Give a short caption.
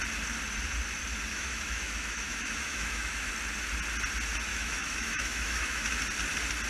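A car driving at a steady pace: continuous tyre, wind and engine noise with a heavy low rumble and no clear revving.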